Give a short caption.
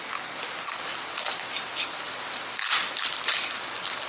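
A baby biting and gnawing on a Baby Mum-Mum rice rusk: scattered, irregular crisp crunches and crackles.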